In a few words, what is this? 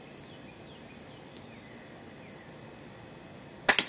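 air pistol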